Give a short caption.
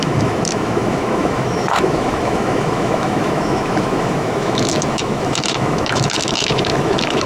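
Shallow river water moving steadily.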